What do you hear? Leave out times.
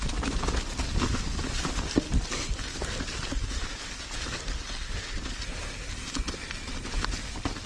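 Mountain bike rolling over dry leaf-covered dirt trail: tyres crunching and crackling through the leaves with rapid small clicks and rattles from the bike over bumps, over a steady low wind rumble on the helmet microphone.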